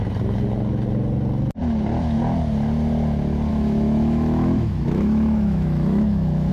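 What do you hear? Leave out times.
Quad bike engine running hard on a muddy off-road trail.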